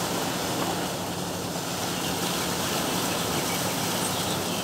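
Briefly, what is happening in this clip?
Steady background noise: an even hiss with a faint low hum, and no distinct sound events.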